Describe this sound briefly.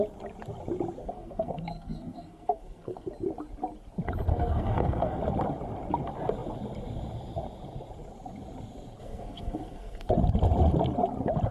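Scuba diver breathing through a regulator underwater.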